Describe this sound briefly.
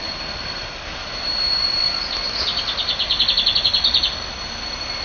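Railway track-work train running, with a steady high-pitched squeal over a general rumble-free hiss.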